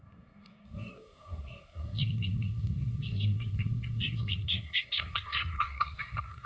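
A rapid series of short, high-pitched animal squeaks, several a second, starting about two seconds in, crowding together and partly dropping lower in pitch before stopping near the end. A low rumble runs underneath.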